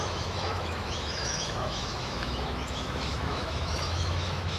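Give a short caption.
Outdoor ambience: faint scattered bird chirps over a low steady rumble.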